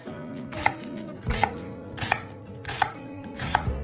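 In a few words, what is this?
knife chopping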